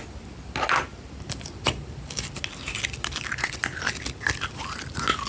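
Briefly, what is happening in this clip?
Thick green slime being pulled from its container and squeezed by hand, making sticky crackling and clicking sounds.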